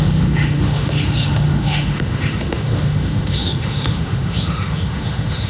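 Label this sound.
rooster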